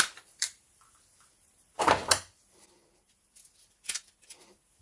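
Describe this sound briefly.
Plastic diesel fuel filter housing being handled and worked apart with screwdrivers: sharp clicks and taps.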